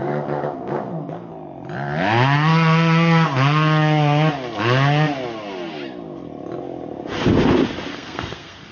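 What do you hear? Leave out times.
Two-stroke chainsaw cutting through a durian tree trunk, its engine pitch sagging and picking up again over and over as the chain bites.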